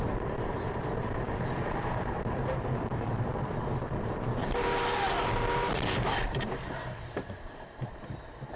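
Road and engine noise of a car in traffic, recorded by an in-car camera, with a steady horn tone held for about a second near the middle over a loud burst of noise.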